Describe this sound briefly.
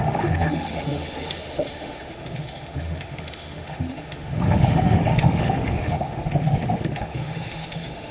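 Scuba diver's regulator breathing heard underwater.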